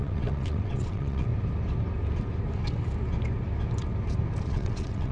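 Boat engine running steadily under way, a low even drone.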